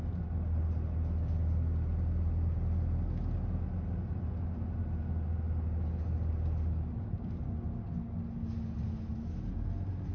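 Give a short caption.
Bus engine running as the bus drives, heard from on board.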